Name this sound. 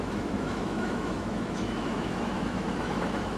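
passing train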